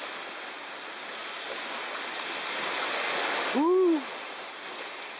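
Steady rushing of sea surf washing on the shore, with one short vocal sound from a person about three and a half seconds in that rises and falls in pitch.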